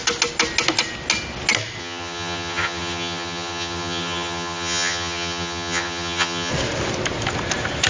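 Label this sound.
mechanical clicking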